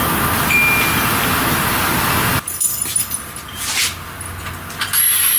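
Engine coolant pouring from a jug into the scooter's coolant filler neck, a steady liquid rush that cuts off abruptly about two seconds in. It is followed by light metallic clicks and tinkles and a short louder rustle near the end.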